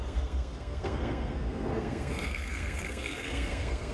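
A loud, steady low rumble with a noisy hiss over it, and a higher hiss joining about two seconds in.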